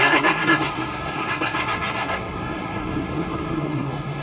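A vehicle horn sounds for about two and a half seconds, then stops, over the steady low hum of a mobile crane's engine running.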